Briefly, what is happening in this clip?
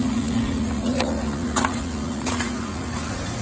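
Steady electric motor hum from running pool equipment, with a few light clicks and taps.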